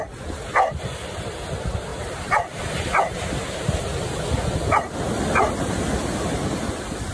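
A dog barking: six short barks in three pairs, each pair about half a second apart, with a couple of seconds between pairs.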